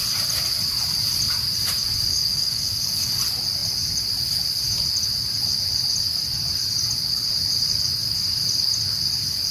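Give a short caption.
Insect chorus, likely crickets, as a steady, faint, high-pitched trilling drone, with scattered faint clicks in roughly the first two-thirds.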